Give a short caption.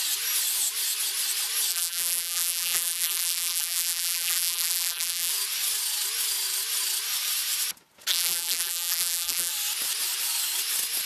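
Angle grinder with a cut-off wheel cutting steel plate, its motor pitch wavering as the wheel is loaded and eased off.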